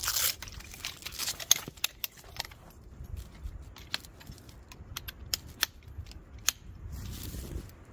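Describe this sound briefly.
Mission Mountain folding camp chair being unpacked and assembled: nylon carry bag rustling, and the chair's metal poles and hubs clicking and scraping as the frame is unfolded, in a run of short, irregular clicks and rustles.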